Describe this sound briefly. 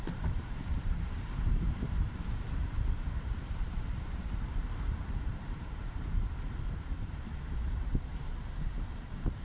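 A car driving along a road, heard from inside: steady engine and road rumble with wind buffeting the microphone.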